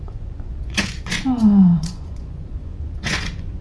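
Light clicks of small plastic craft pieces and pliers being handled on a table, with a short murmured 'hm' falling in pitch about one and a half seconds in and a brief rustle near the end.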